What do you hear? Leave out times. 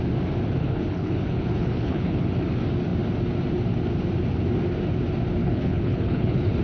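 Air dryer blowers of a Ryko Radius touchless car wash, heard from inside the car, running as a loud, steady rush of air with a constant hum.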